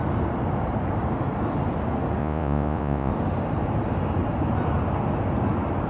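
Calm harbour ambience made up of a steady low rumble of distant traffic, with a faint steady hum underneath.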